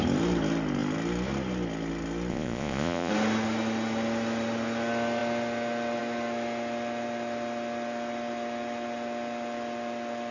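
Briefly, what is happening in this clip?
Stihl leaf blower's two-stroke engine at locked full throttle.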